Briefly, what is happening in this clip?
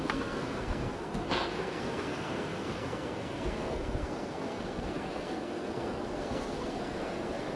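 Sea waves washing against shoreline rocks, with wind buffeting the microphone as a steady rushing noise.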